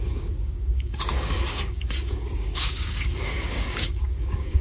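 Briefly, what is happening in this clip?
Scattered light clicks, taps and short scrapes of hands handling a soldering iron and battery-pack parts while the board's connections are soldered, over a steady low hum.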